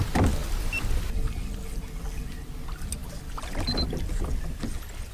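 Low rumble of wind and water around a small fishing boat on the water, with a few light clicks and knocks, fading near the end.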